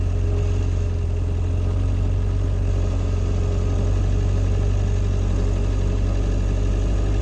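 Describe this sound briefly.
Swamp buggy's engine running steadily under load as the machine crawls through boggy muskeg on low-pressure swamp tyres.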